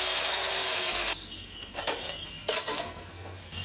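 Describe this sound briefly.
Abrasive cut-off saw (chop saw) cutting through a motorcycle's metal crash guard: the wheel spins with a low hum.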